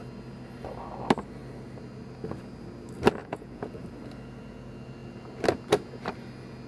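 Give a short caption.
Scattered sharp clicks and knocks of objects and the camera being handled at a workbench.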